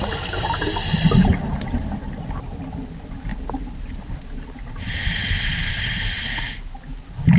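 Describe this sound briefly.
Scuba regulator breathing heard underwater.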